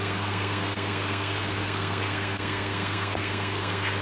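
Steady background hiss with a low hum, broken by a few faint ticks as small scissors snip around the base of a leather coral, one tick with a small knock a little past three seconds in.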